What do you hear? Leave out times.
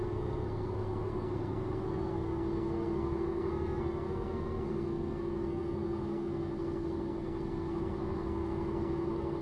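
Mercedes-Benz O405 N2 city bus (1996) running, its engine sound steady with one strong hum. The level swells gently a few times.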